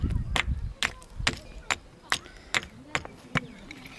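Steady rhythmic chopping or striking: sharp knocks a little over two a second, evenly spaced.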